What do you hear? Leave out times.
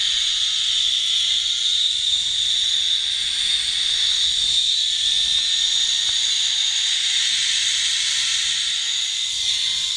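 Zip-line trolley pulleys running along a steel cable: a steady high whirring hiss with faint whines sliding in pitch.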